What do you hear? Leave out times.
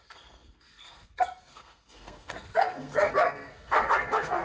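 A dog whining and barking at intervals.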